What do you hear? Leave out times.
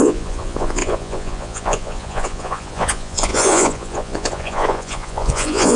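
Close-miked chewing of thick Chinese glass noodles, with many small wet mouth clicks, broken by about five louder slurps as the noodles are drawn in.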